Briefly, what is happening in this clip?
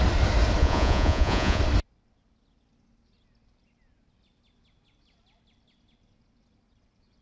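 Norfolk Southern diesel freight locomotives passing close by, engines running with wheel and rail noise.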